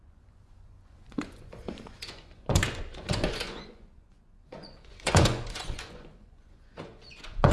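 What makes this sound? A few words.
door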